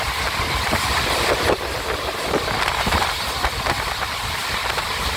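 Running noise of a moving train heard from an open coach window: a steady low rumble with wind on the microphone. Irregular clanks and knocks come through it, the loudest about one and a half seconds in.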